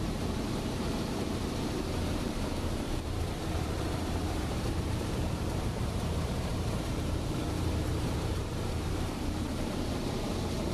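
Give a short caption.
Steady mechanical running noise: a constant low hum under a broad hiss, with no distinct knocks or clicks.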